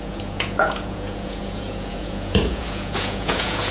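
Water squirted from a plastic squeeze bottle onto a whetstone, with a few short squelching clicks. About two and a half seconds in, a dull knock as something is set down on the countertop, then paper towel rustling.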